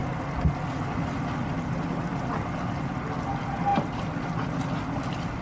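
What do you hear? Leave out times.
Sesame chicken sauce with garlic and sesame oil bubbling and sizzling in a nonstick frying pan, with a few sharp knocks of a utensil against the pan as it is stirred.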